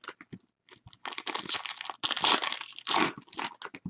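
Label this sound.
card pack wrapper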